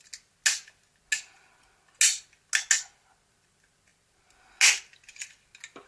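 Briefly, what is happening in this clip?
Plastic housing clips of a Nokia N80 snapping loose as the shell is pried apart with a plastic opening tool.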